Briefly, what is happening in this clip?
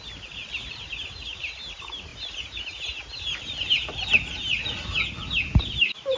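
Steady, dense high-pitched chirping, as of many small birds or chicks peeping together.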